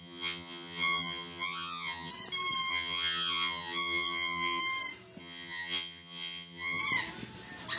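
A squeaky dog toy squeaked repeatedly in a Yorkshire terrier's mouth as it chews: about half a dozen high-pitched squeaks, some short and some held for about a second.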